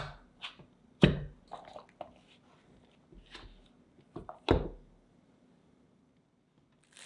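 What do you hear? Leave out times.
Scattered taps and knocks as a silicone dome mold is handled, flipped and peeled off cakes on a metal baking tray, a few sharper knocks among them.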